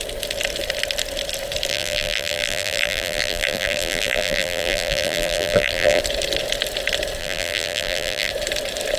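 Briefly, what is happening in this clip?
Underwater sound picked up by a camera while snorkeling over a coral reef.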